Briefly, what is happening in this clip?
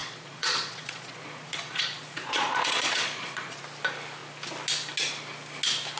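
Click-type torque wrench ratcheting in short bursts of sharp clicks, pausing and starting again, as the main bearing cap bolts are run down and torqued to 70 foot-pounds.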